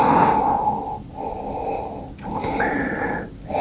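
A person sniffing a beer's aroma with the glass at the nose: three long, faint intakes of breath through the nose, the first the loudest.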